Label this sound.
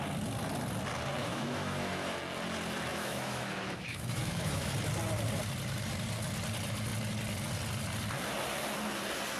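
drag car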